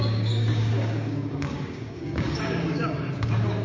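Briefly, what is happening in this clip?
A basketball bouncing on a sports-hall floor in a full-court pickup game, with sneakers squeaking, players calling out and a lot of hall echo.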